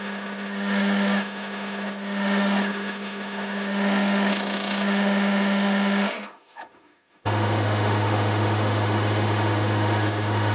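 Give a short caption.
Boxford lathe running while it machines a brass bush held in a four-jaw chuck.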